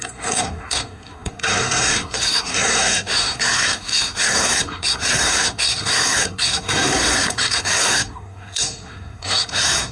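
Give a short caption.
Round chainsaw file rasping back and forth across the cutter teeth of a saw chain in a steady run of short strokes, sharpening the chain by hand.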